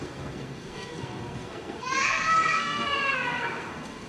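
Low murmur of voices in a hall, then about halfway a loud, high-pitched vocal cry that falls slightly in pitch and lasts nearly two seconds.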